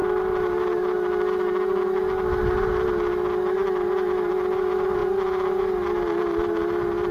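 Small 250-size FPV racing quadcopter (RCX H1806 2400kv brushless motors on Gemfan 5x3 props) hovering close to the ground, giving a steady buzzing whine. The pitch wavers slightly and at times splits into two close tones as the motors change speed to hold the hover.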